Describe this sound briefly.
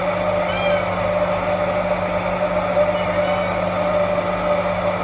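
A Norwegian Forest Cat kitten about a month old mewing.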